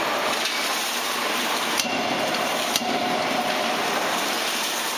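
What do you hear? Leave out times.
A 16 kJ CNC double-acting die forging hammer striking a hot workpiece in its dies.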